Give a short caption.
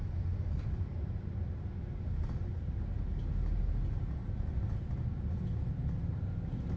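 Scania K280UB bus with a ZF automatic gearbox running under way: a steady, loud engine drone with light rattles.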